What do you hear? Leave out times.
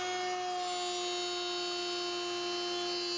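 Router in a router table running at high speed with a steady whine, routing grooves in 9 mm plywood with a 10 mm bit.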